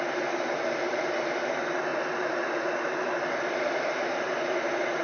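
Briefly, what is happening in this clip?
Heat gun running steadily, its fan blowing hot air to shrink heat-shrink tubing over braided-sleeved wires: an even rush of air with a steady motor hum.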